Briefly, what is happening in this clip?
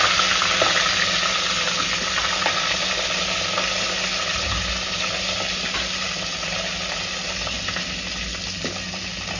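A wooden spoon clicks and scrapes in an aluminium pot of hot ghee.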